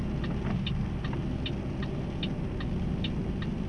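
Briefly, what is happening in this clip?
Semi-truck engine running steadily, heard from inside the cab while driving.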